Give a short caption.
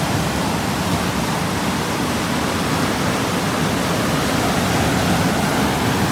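Ocean surf breaking on a sandy beach.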